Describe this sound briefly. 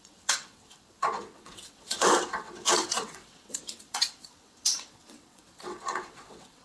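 A macaw's beak biting and gnawing at the wooden branches of a perch stand: irregular sharp cracks and clicks of wood, a handful of louder snaps among quieter ticks.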